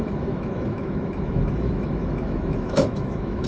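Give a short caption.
Steady road and engine rumble of a car driving slowly, heard from inside its cabin. Three sharp clicks come through.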